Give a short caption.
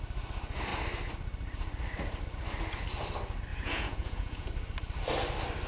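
Steady low rumble.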